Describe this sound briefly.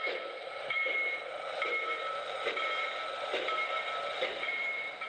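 O-scale model steam locomotive running.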